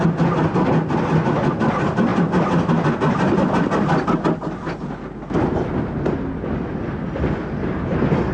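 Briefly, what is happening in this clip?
Peckett 0-6-0 saddle tank steam locomotive working a train of loaded coal wagons: a rapid, steady run of exhaust beats and wagon rattle.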